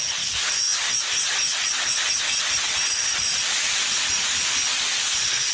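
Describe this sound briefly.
Angle grinder running against a steel part clamped in a bench vise: a steady, loud grinding hiss with a faint high whine.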